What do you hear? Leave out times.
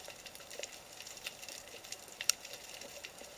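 Underwater crackle of a rocky sea bed, heard through a camera's housing: a steady hiss dotted with many sharp, irregular clicks, a few of them louder.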